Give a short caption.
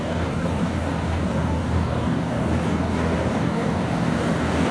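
Steady low hum of a marine engine, with waves lapping and wind on the microphone.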